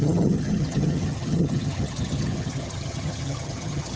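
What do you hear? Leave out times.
Several garden water features running together: water trickling and splashing steadily from cascading bowls and spouts into their basins.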